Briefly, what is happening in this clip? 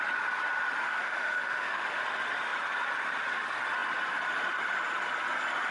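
Märklin HO model trains running on the layout: a steady whir of the small locomotive motors and wheels rolling on the track.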